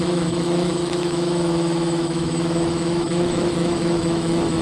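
Quadcopter's electric motors and propellers buzzing with a steady, unchanging pitch while it holds position in loiter mode.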